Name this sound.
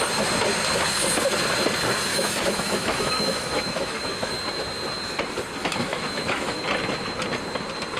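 steam locomotive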